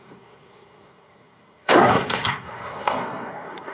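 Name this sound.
rifle shot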